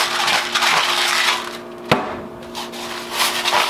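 Hand-twisted spice mill grinding seasoning: a run of rasping grinding strokes that eases off partway through, a single sharp click about one and a half seconds in, then more grinding strokes near the end.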